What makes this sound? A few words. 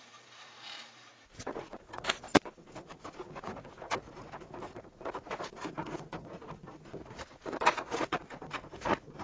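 sheet metal tool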